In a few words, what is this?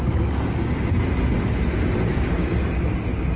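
truck engine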